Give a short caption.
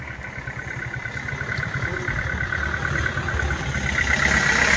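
A vehicle engine running with an even, rapid pulse and a faint whine above it, growing steadily louder as it draws nearer.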